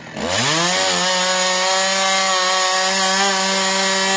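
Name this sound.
chainsaw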